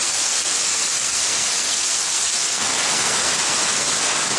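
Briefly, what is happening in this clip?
Partly frozen waterfall pouring over icy ledges: a steady rush and hiss of falling water.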